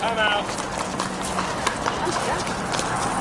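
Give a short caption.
Sharp pops of pickleball paddles hitting the plastic ball on the surrounding courts, scattered irregularly, over a steady murmur of voices.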